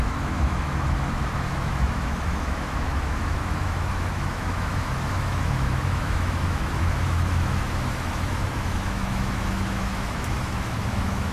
Av. Dom Pedro II - Castelo Branco, João Pessoa - PB, 58013-420, Brasil - Pátio Rádio Tabajara - PK
Rádio Tabajara da Paraíba. Gravado em dia CAVOK; Local sem pessoas utilizando TASCAM DR-05, microfone do gravador Stereo.